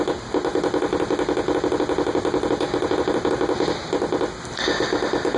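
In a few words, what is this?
push button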